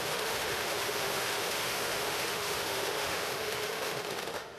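A long string of firecrackers going off in a rapid, unbroken crackle, too fast to pick out single bangs. Near the end it thins into separate sharp bangs.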